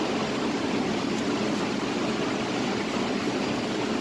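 Commercial kitchen exhaust hood fan running: a steady, even rushing noise.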